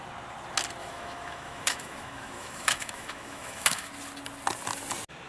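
Slalom gate poles being struck by a skier cross-blocking through the course: sharp knocks about once a second, a few in quick pairs, over a steady hiss. The sound cuts off abruptly near the end.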